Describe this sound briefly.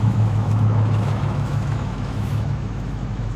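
A pickup truck's engine running steadily as it drives off along the street, with tyre noise on the road, slowly fading.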